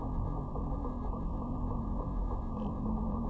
Soundscapes > Other
Random Generic Sci-Fi Ambience
Randomly decided to mess with Audacity, resulting in this. Do with it what you will.